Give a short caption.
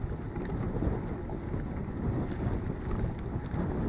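Wind buffeting the camera microphone over the tyre noise of a mountain bike rolling fast along a dirt track. A few sharp knocks stand out.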